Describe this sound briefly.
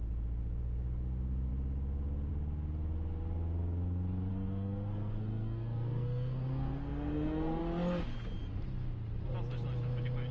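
Turbocharged 2-litre flat-four of a Subaru Forester SG5 accelerating hard, heard from inside the cabin.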